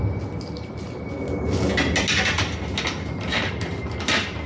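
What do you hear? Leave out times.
Scattered knocks, clicks and rattles of a pass-through frame being handled and set into its opening against the metal-skinned wall of a truck habitat, ready to be bolted on.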